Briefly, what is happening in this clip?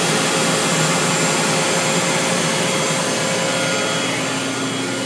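Cincinnati Milacron Avenger 250MT CNC lathe's spindle and 10-inch hydraulic chuck spinning unloaded at 1,000 RPM.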